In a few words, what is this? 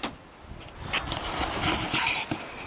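rifle handling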